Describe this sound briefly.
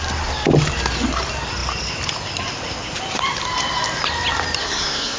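Chicken clucking: two loud short clucks.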